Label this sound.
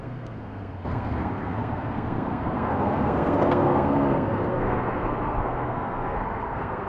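car engine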